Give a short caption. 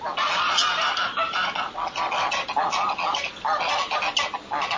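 Farmyard geese honking.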